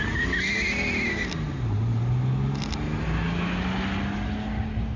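BMW 3 Series estate's engine accelerating away. The revs dip about a second in, then climb steadily for about three seconds. A brief high wavering squeal rides over the first second and a half.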